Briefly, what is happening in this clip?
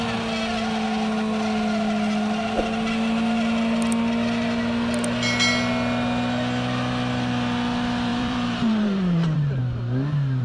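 Engine of an off-road 4x4 held at high, steady revs as it climbs a muddy slope, with one brief dip in revs.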